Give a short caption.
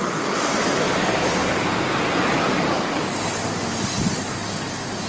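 Freight cars rolling across a railroad bridge overhead.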